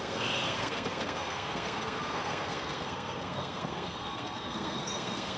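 Auto-rickshaw's small engine running as it drives along a street, with steady road and wind noise through its open sides.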